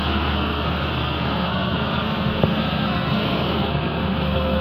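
Diesel engines of a Doosan wheeled excavator and a UD dump truck running steadily under load as the excavator swings sand into the truck, with a thin steady whine through the middle.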